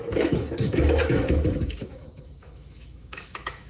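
Handling noise close to the microphone: clattering and knocking for about two seconds, then a few light clicks.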